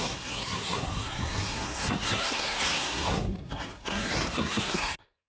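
Traxxas XRT RC truck's brushless motor and drivetrain whining, rising and falling in pitch under throttle, over a steady noise of knobby tyres scrabbling and spraying loose dirt. The sound cuts off abruptly about five seconds in.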